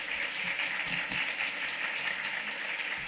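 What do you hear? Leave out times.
Audience applauding: the clapping starts just after the opening, holds steady.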